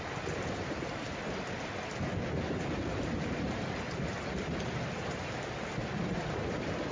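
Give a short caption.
Steady heavy rainfall with rolls of thunder.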